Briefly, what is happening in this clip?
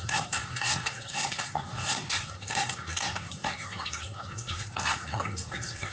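Kitchen knife slicing garlic cloves on a plastic cutting board.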